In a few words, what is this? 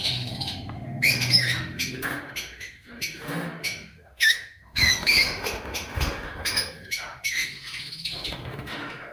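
lovebird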